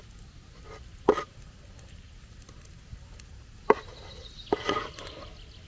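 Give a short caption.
Food being prepared by hand.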